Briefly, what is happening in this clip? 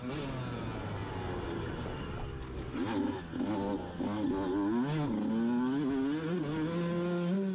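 Dirt bike engine heard from an on-board camera, its pitch climbing and dropping again and again as the rider accelerates, shifts and backs off around a motocross track, with wind rushing over the microphone.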